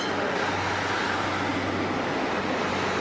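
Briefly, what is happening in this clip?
Northern Class 156 diesel multiple unit's underfloor diesel engines running with a steady low hum as the unit moves past at close range.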